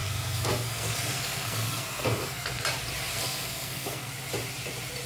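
Mutton pieces sizzling as they are sautéed in masala in an aluminium pressure cooker. A steel ladle stirs them and knocks against the pot a few times, over a low steady hum.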